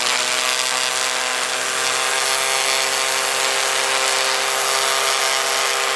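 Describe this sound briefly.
Black & Decker corded electric string trimmer, turned over to work as an edger, cutting an overgrown grass edge along concrete.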